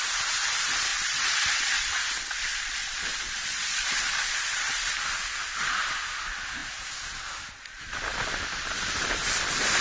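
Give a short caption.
Snowboard bases and edges sliding and scraping over soft spring snow.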